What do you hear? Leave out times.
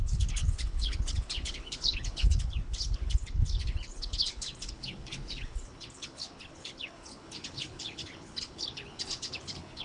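Eurasian tree sparrows chirping in quick, repeated short chirps all through.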